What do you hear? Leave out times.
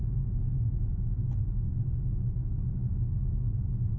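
Steady low drone inside the cabin of a BMW X6 M Competition cruising at constant speed: its 4.4-litre twin-turbo V8 running evenly under light load with road noise, no revving.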